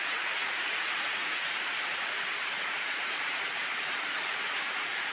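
Steady rain falling, an even hiss that holds at one level without a break.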